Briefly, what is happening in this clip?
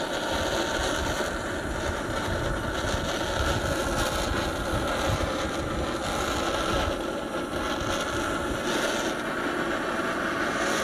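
Handheld propane torch burning with a steady hissing flame as it warms the motorcycle cush drive hub, so that the metal expands and the oil seal can be levered out.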